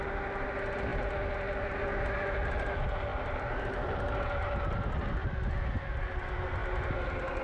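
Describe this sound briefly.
Ariel Rider D-Class dual-hub-motor e-bike riding along a paved road: a steady whine from the motors and fat tyres that drifts slightly in pitch with speed, over a low rumble of wind on the microphone.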